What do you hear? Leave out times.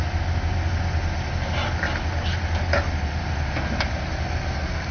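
Komatsu PC138USLC-11 excavator's 97 hp Tier 4 diesel running steadily as the machine works its arm and bucket, with a few sharp knocks scattered through.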